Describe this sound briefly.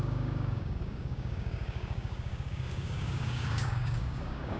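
A motor vehicle's engine running close by at low, even revs, a steady low hum.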